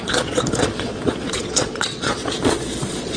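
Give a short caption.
Close-miked eating sounds of spicy marinated raw shrimp being chewed: wet chewing with a dense, irregular run of sharp clicks and crunches.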